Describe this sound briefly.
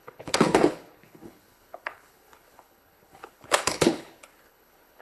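Plastic toy packaging being handled and crinkled.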